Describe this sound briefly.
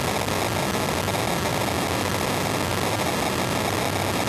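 Pulsed radio emissions from mobile-phone base-station antennas made audible through a high-frequency detector, heard as a steady, dense buzzing noise.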